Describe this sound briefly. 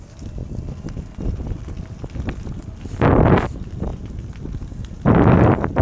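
Bicycle and its mounted camera rattling and rumbling over a rough, bumpy path, in several loud bursts.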